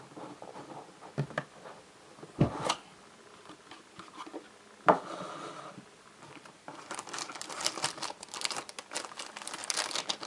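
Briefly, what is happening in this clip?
Cardboard phone box handled and opened, with a few sharp knocks.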